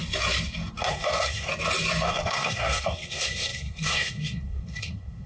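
Hand scraping sticky bread dough out of a mixing bowl onto a wooden board: a run of short rubbing, scraping strokes with a couple of sharper knocks, dying away shortly before the end.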